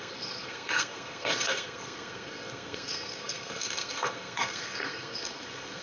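Wooden spoon stirring a thick biscuit-crumb and milk mixture in a steel bowl, with a handful of sharp clicks as the spoon knocks against the bowl, over quiet room noise.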